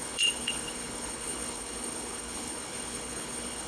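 Metal tweezers clinking against the inside of a glass jar of liquid flux: one sharp clink about half a second in and a fainter one just after, then faint room tone.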